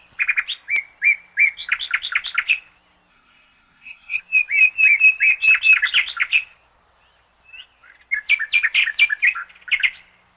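A small bird singing: three phrases of rapid chirps and trills, each a few seconds long, separated by short pauses.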